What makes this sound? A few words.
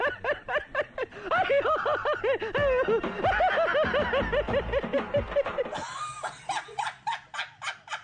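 laughter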